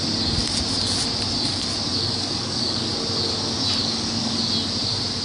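Steady high-pitched drone of insects calling outdoors in summer, unbroken throughout.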